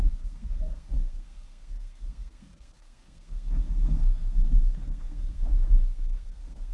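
Low, uneven rumbling and soft thuds picked up through a kayak-mounted camera at sea, heavier in the second half.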